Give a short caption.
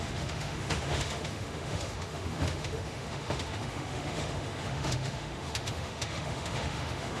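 Mall amusement ride train running along its track, heard from aboard the carriage: a steady low rumble with irregular clicks and knocks from the carriage and wheels.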